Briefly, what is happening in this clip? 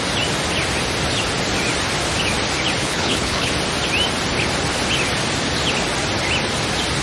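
Waterfall rushing steadily, with birds chirping in many short, high calls scattered throughout.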